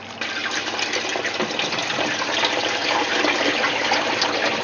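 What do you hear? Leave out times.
Hands swishing and splashing in a bowl of water as salmon roe is washed, with scattered small splashes.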